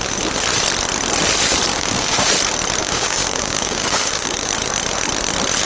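Wading boots sloshing and splashing through shallow river water over a rocky bottom, in uneven steps, against the steady rush of the river.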